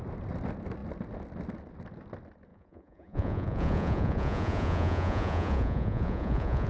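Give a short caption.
Onboard sound of a radio-controlled P-51 Mustang model: a steady, loud rush of propeller and motor noise with wind buffeting the camera. It fades as the throttle comes back for landing, dips almost away.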